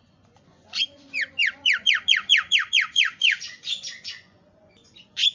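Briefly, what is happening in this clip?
Caged Javan myna calling: a burst of notes.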